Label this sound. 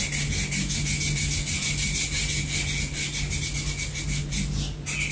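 marker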